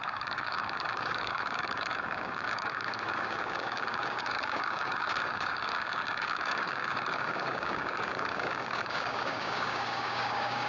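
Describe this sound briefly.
Motorcycle riding at speed, heard from a camera mounted at its instrument cluster.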